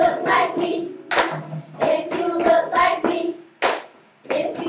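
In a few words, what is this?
children singing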